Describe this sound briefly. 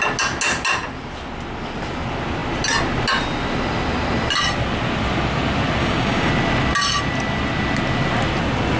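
Dishes and utensils clinking in a kitchen: sharp, ringing clinks in short clusters.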